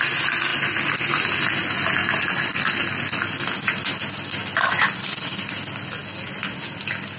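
Hot tadka oil with fried garlic, mustard seeds and red chilli sizzling as it is spooned over cooked ambadi bhaji, the sizzle fading away gradually. A few sharp clinks and scrapes of a spoon against the pan and the glass bowl.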